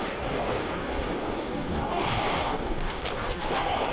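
Steady noise of water and wind, with a brief higher-pitched sound about two seconds in.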